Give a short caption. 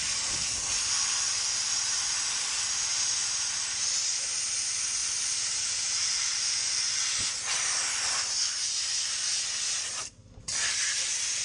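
Dry ice blasting nozzle spraying dry ice and compressed air onto car front suspension parts.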